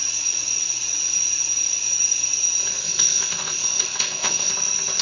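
Kitchen tap water running steadily into a stainless-steel sink while a beheaded sturgeon is handled under the stream, with a few light clicks about three, four and five seconds in. A thin, steady high-pitched whine sits over the water.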